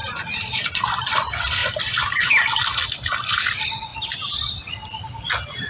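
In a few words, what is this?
birds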